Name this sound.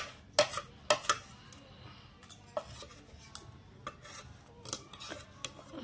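spoon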